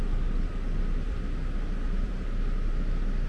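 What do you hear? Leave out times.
Steady low rumble of a vehicle on the move: engine and road noise.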